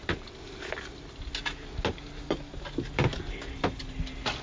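Light clicks and knocks of a knife working in a plastic butter tub and against a plate while bread is buttered, a few scattered taps, over a faint steady low hum.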